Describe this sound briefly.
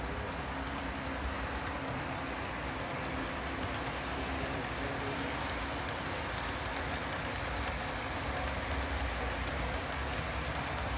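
Model freight train rolling past on the layout's track: a steady rushing rattle of wheels on rail.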